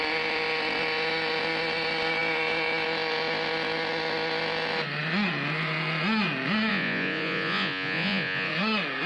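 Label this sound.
nitro engine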